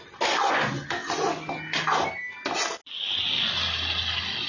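Steel ladle knocking and scraping against an aluminium kadai while stirring a thick crab gravy, with several sharp clinks over the first three seconds. After a sudden break, a steady hiss follows.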